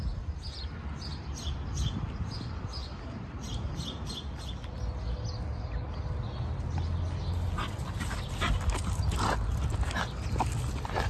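French bulldog puppy snuffling and moving about in the grass, with a run of short, irregular scuffing noises starting about halfway through, over a low steady rumble.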